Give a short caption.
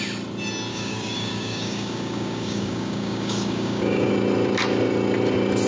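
Makita circular saw ripping lengthwise through a long wooden plank.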